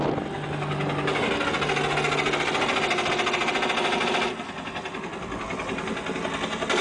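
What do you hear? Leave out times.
Roller coaster ride noise.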